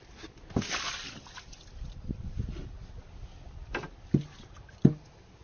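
Water splashing and sloshing about half a second in, then three short hollow knocks of bamboo against the wooden boat, the last and loudest about four and a half seconds in.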